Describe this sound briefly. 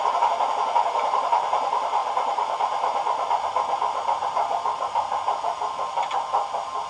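Heljan Class 25 model locomotive's SWD DCC sound decoder playing the diesel engine through a pair of small onboard speakers.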